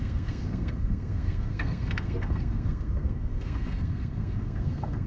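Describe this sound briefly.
Steady low rumble of wind and water on a small open boat.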